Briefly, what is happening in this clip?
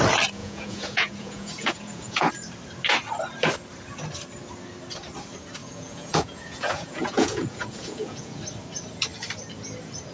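Knocks and clatter of household items being lifted and set down on a bamboo platform.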